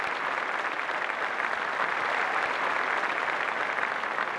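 Studio audience applauding steadily, many hands clapping at once.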